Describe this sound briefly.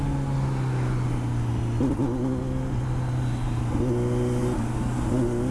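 Kawasaki Z900 inline-four engine heard from the saddle.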